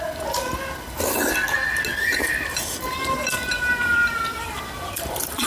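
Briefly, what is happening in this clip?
Metal spoons and forks clinking and scraping against ceramic soup bowls in quick, irregular strikes while two people eat dumplings in soup, with a few brief slurps and short vocal noises.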